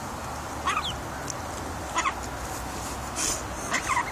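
Mallard ducklings peeping: short high chirps, a single one about a second in, a quick pair just after two seconds and a few more near the end.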